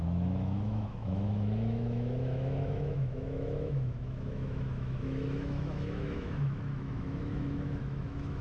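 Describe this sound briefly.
Off-road 4x4's engine revving as it drives up a muddy track, its pitch climbing and dropping again several times.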